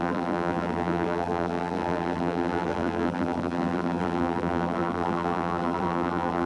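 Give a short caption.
Fire engine siren sounding faintly in the distance over the steady rumble of downtown traffic, heard from high above the street.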